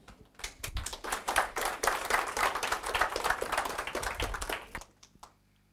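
Audience applauding: a dense run of many hand claps that starts about a second in and dies away after about four seconds.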